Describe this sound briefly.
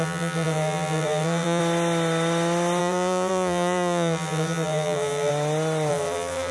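Husqvarna 460 Rancher two-stroke chainsaw running near full throttle in an Alaskan chainsaw mill, ripping a cedar log lengthwise into a slab, its engine pitch wavering with the load.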